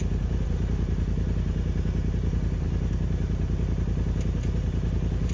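Polaris RZR Turbo S's turbocharged twin-cylinder engine running steadily at low throttle, heard from the cab, with no revving. A brief light rattle just after the start and again near the end.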